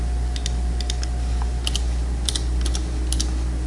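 Computer keyboard keys clicking in short irregular runs as a node name is typed into a search menu, over a steady low electrical hum.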